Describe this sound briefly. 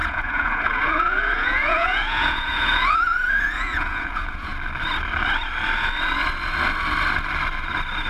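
An RC car's motor heard from on board as the car races on dirt. Its high whine climbs in pitch again and again as it accelerates and drops back between the climbs, over a steady low rumble.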